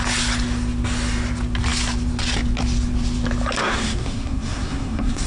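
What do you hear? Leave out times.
Cardstock sliding and rustling on a craft mat as it is folded in half and the fold pressed flat, with a few light taps of paper and tools set down. A steady low hum underneath.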